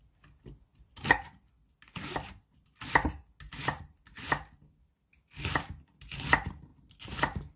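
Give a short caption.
Chef's knife slicing a large green onion (Korean daepa) into rounds on a thick wooden cutting board.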